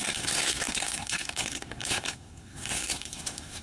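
Lunch wrap paper crinkling as it is peeled off a candle: dense crackling for about two seconds, then a shorter, quieter bout about three seconds in.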